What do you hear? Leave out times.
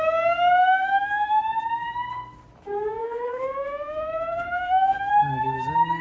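Wheelock ceiling speaker strobes on a Notifier voice-evacuation fire alarm system sounding the whoop evacuation tone.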